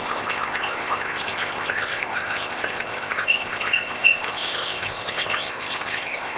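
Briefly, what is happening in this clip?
Small garden-pond fountain jet splashing steadily back into the pond water.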